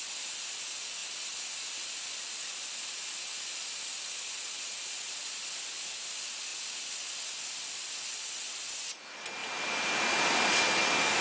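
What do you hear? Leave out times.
Steady hiss of the gas burner flames on a radiator brass tank soldering machine.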